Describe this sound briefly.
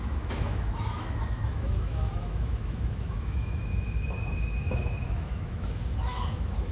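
Outdoor background.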